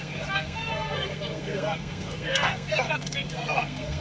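Off-road pickup truck's engine idling steadily, with no revving.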